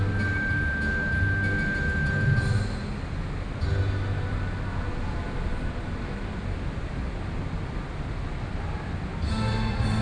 Chenggong viaduct, Taoyuan County - Woman is singing
In the bridge below the community center, Sony PCM D50 + Soundman OKM II